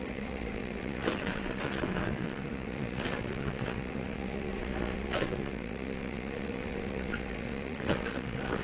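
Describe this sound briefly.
Backhoe loader's diesel engine running steadily under load while its backhoe arm digs, with irregular sharp clanks and knocks from the bucket and arm working in soil and stones.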